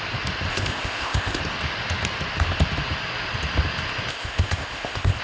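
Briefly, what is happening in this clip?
Computer keyboard typing in irregular spurts of faint clicks and soft low knocks, over a steady hiss of room tone.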